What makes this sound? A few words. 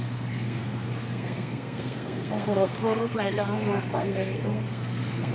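voice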